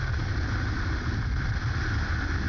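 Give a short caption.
Yamaha Ténéré motorcycle riding at a steady speed: the engine runs evenly under rushing wind noise, with no change in revs.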